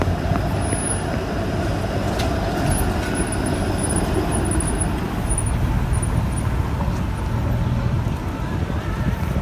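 Steady city street traffic noise at a busy intersection, with vehicles passing, a truck among them close by.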